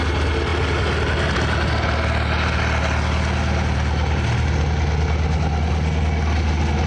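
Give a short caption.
Mercruiser 3.0L four-cylinder sterndrive engine idling steadily while run on flushing earmuffs fed by a garden hose, with cooling water splashing from the exhaust onto the ground.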